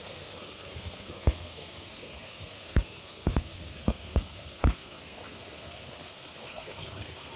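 Muddy floodwater flowing steadily along a rain-swollen channel, with a cluster of sharp, low thumps about one and a half to four and a half seconds in.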